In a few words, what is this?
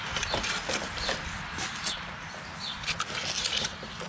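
wiring harness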